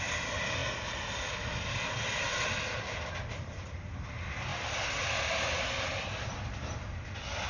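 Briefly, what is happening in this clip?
Container freight train passing.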